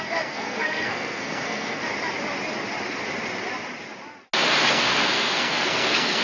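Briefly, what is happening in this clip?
Fast floodwater rushing and churning over the ground, a steady loud noise of turbulent water.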